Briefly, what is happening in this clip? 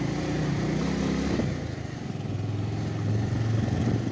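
Motorcycle engine running as it rides along a rough village lane.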